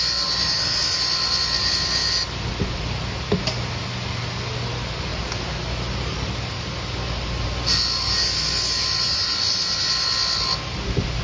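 Valve refacing machine running with a steady motor hum while a valve face is ground against its grinding wheel in two grinding passes, one at the start lasting about two and a half seconds and another about eight seconds in lasting about three seconds.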